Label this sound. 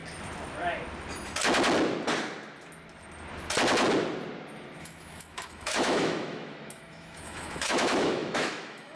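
machine gun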